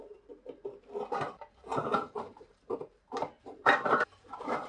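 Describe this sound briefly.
Rusty sheet-metal parts of an antique heater being handled and pried apart: irregular metal clanks, scrapes and knocks.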